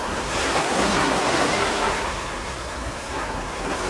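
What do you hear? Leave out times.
Ocean waves breaking on a shore, the surf swelling and easing in slow surges.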